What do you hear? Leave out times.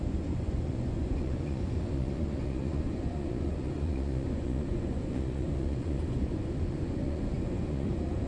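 Steady cabin drone inside an Airbus A321-211 airliner in flight: engine and airflow noise heard through the fuselage, even and unbroken.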